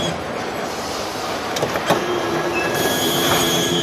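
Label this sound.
power wrench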